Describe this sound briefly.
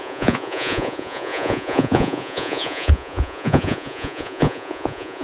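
Irregular sharp knocks and scuffs of a boulderer's climbing shoes and hands on the rock face as he moves between holds, about a dozen spread unevenly through the clip.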